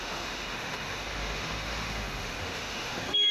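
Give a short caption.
Heavy rain pouring onto a paved street, a steady hiss of water.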